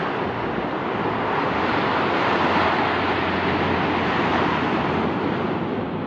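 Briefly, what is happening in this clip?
Small surf breaking and washing up a sandy beach, the wash swelling and easing several times, with wind buffeting the microphone.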